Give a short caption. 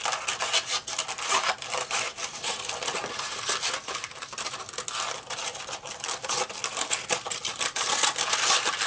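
Scissors snipping through crumpled aluminum kitchen foil, the foil crinkling and crackling as it is cut and turned in the hands, with short pauses between runs of cutting.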